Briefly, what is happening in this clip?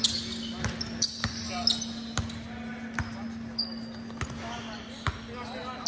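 A basketball dribbled on a hardwood gym floor in repeated sharp bounces, with sneakers squeaking on the court and players calling out, all ringing in a large hall. A steady low hum sits under it.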